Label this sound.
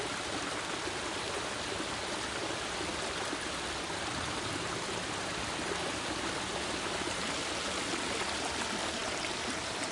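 stream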